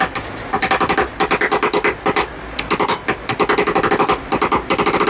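Rapid light hammer taps, metal on metal, driving a new seal ring into a motorcycle wheel hub through a drift. The taps come about eight a second in quick runs with short breaks, each with a slight metallic ring.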